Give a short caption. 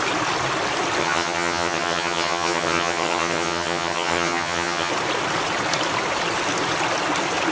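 Shallow stream water running over stones, heard close up as a steady, unbroken rush.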